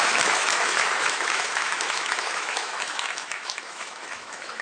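Audience applauding, the clapping fading steadily from about two seconds in and thinning out by the end.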